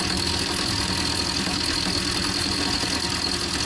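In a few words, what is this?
milling machine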